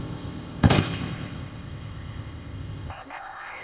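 A single loud bang about a second in, ringing out briefly, over the low rumble of an armoured vehicle's engine. About three seconds in, the rumble gives way to raised voices calling out.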